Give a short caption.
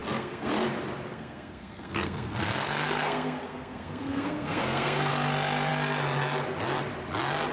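Monster truck's supercharged V8 revving hard and easing off again and again during a freestyle run, its pitch climbing and dropping.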